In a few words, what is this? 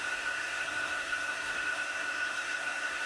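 heat gun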